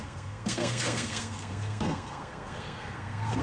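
Short, sharp knocks over a steady low hum, the loudest a little past halfway; among them is a cricket bat striking the ball for a single. Brief voices come and go.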